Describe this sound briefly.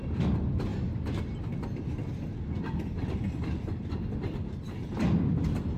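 Freight cars rolling past close by.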